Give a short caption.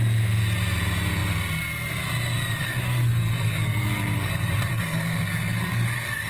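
1965 BTM Cheetah roadster's small-block Chevrolet V8 at racing speed, heard from the cockpit: the engine note climbs and drops again and again as the car accelerates up through the gears and lifts off for corners.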